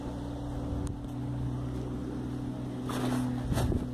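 A steady low engine-like hum, with a brief rustle about three seconds in.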